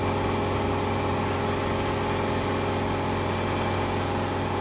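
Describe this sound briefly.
Chrysler Crown M47S 265-cubic-inch flathead straight-six marine engine running steadily, heard close up at the open engine hatch.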